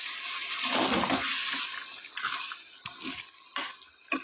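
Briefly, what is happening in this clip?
Beef karahi sizzling and bubbling in hot oil, with water just added, while a spoon stirs and scrapes the wok.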